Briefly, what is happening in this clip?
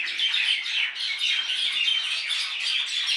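A dense, continuous chorus of small birds chirping and squawking.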